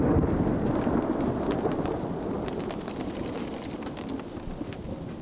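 Close thunder from a nearby lightning strike, rumbling loudest at first and then slowly dying away, over steady rain.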